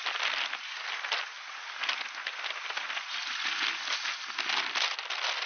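Irregular splashing and hissing of water, uneven little spatters with no steady rhythm.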